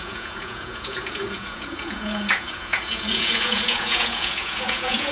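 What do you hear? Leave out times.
Pieces of raw nutria fillet sizzling as they are laid into hot rendered fat in a frying pan.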